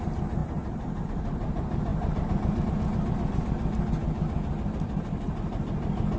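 Boat engine running steadily at an even, low pitch.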